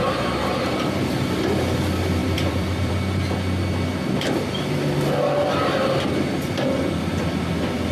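A machine running with a steady low hum, with a few sharp clicks or knocks.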